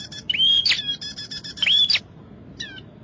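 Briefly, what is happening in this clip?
Prinia (prenjak) lure recording.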